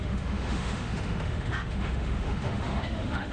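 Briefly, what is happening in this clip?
River boat engine running under way, a steady low drone with water and wind noise.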